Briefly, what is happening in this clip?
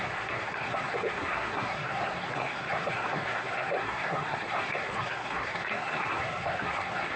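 Shallow rocky stream and a small waterfall: water rushing steadily over stones, full of small splashes and gurgles.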